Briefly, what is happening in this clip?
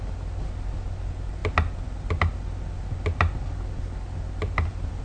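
Computer mouse clicking.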